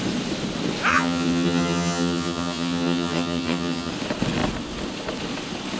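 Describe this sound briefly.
Wind buffeting a GoPro's microphone, with the rushing of a dog sled running over snow.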